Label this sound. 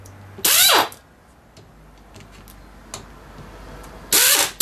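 air ratchet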